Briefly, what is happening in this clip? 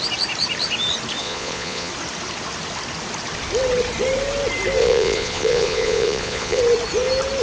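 Waterfall rushing steadily.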